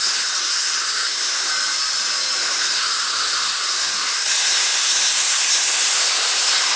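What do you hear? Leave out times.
Angle grinder running under load as it cuts excess metal off a Ural motorcycle cylinder.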